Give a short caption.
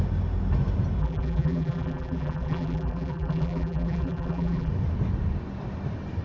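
Passenger train of LHB coaches rolling past close by: a steady rumble with the wheels clicking over rail joints.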